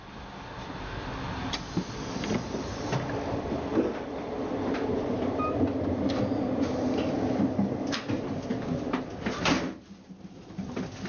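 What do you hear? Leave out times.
Hokutosei sleeper train running, heard from inside the passenger cars: a steady rumble of wheels on rail with small clicks and rattles.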